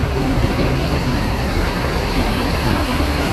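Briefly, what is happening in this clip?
Idling diesel engine of a parked coach, a steady low rumble with an even mechanical hiss over it.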